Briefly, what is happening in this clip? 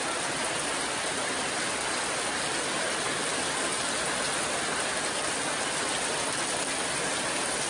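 Heavy tropical rain pouring down steadily, splashing on wet wooden veranda boards.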